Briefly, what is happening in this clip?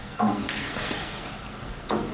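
A few light metallic knocks and clicks from the steel screen and chamber parts of a paper disintegrator being handled and opened.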